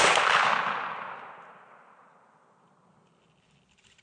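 A single muzzleloader rifle shot about a fifth of half a second in. Its report rolls away in a long echo that fades over about two seconds.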